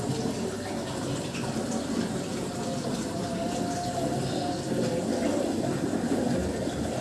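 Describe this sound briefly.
Steady running water from an aquarium filter circulating the tank.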